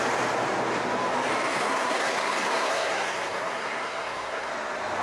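Street traffic noise: a passing vehicle's tyre and engine noise fading away over the first few seconds, leaving a lower steady traffic hum.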